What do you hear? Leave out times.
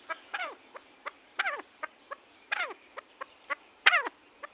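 Chukar partridge calling: a long series of short clucking chuk notes.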